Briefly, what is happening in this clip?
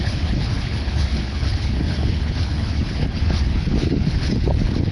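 Freight cars of a slow-moving BNSF manifest train rolling past on the mainline: a steady, loud low rumble of steel wheels on rail.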